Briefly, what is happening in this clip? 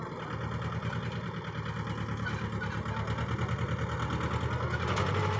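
Mini tractor engine running steadily with a fast, even beat while its front loader pushes into a dirt pile.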